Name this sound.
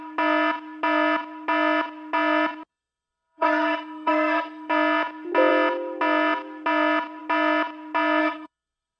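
alarm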